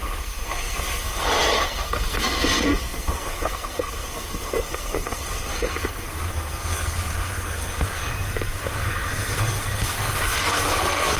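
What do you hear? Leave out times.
Wind rumbling on the microphone of a camera carried on a selfie stick during a ski run.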